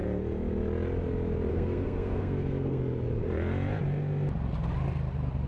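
Yamaha MT-07's parallel-twin engine running through an Arrow aftermarket exhaust while riding, its pitch rising and falling with the throttle and stepping noticeably about two and four seconds in.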